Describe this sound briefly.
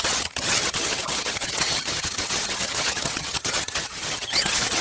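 Pine batten being smoothed by hand along its edge: a continuous scratchy rasp of abrasive or blade on wood, with brief breaks between strokes.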